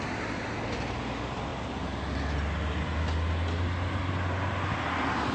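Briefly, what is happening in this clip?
Road traffic: cars driving past one after another, each one swelling and fading, over a steady low rumble.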